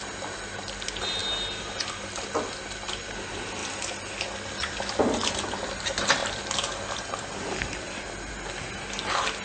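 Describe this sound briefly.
Boiled pasta tipped from a bowl into a pan of thick white sauce and stirred in with a silicone spatula: soft wet squelches with scattered light taps and scrapes against the pan, over a faint steady hiss.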